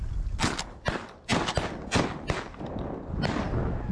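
A volley of about six shotgun shots fired in quick succession at ducks over about three seconds, with some shots only a fraction of a second apart.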